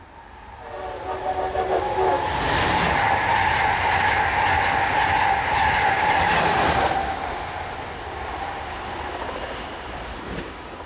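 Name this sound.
passenger train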